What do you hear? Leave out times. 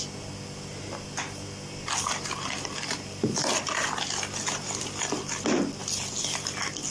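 Fork stirring flour into milk and water in a mixing bowl: faint scrapes and taps of the fork against the bowl, a handful of them louder.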